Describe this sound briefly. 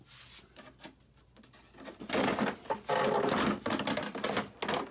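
Rattling and clattering of an electric scooter's parts as it is handled and taken apart.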